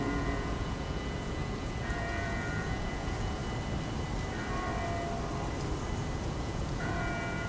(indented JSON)
{
  "title": "Leuven, Belgique - Distant bells",
  "date": "2018-10-13 17:00:00",
  "description": "Distant bells from the Heverlee church, two trains, a lot of acorns falling and bicycles circulating on it.",
  "latitude": "50.86",
  "longitude": "4.70",
  "altitude": "35",
  "timezone": "Europe/Brussels"
}